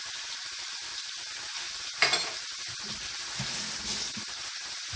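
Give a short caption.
Minced meat with grated onion and carrot sizzling steadily in oil in a frying pan.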